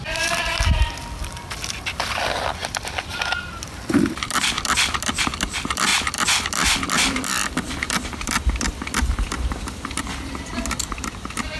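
Hand-pumped plastic spray bottle misting potting soil in a plastic pot, a quick run of short spritzes over a few seconds. Before it, near the start, an animal gives a brief bleat-like call.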